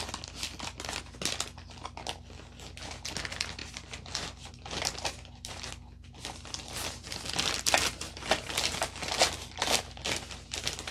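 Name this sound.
plastic bag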